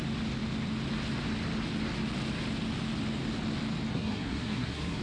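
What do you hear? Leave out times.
The Fountain 47 powerboat's three 1350-hp engines run steadily at high speed in a deep, even drone. Wind and water rush over the microphone.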